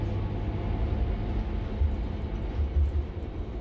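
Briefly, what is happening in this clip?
Scania K230UB city bus heard from inside the passenger saloon while on the move: a steady, loud low engine and drivetrain rumble.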